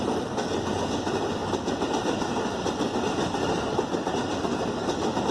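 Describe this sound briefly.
Diesel passenger train passing at speed.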